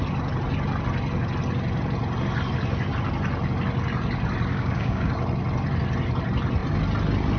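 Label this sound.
outboard motor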